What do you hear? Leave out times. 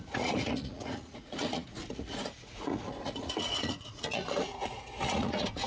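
Irregular metallic knocks, clunks and scraping as a catalytic converter is worked down through a cramped engine bay, its pipe and flange bumping against the heat shield and engine parts.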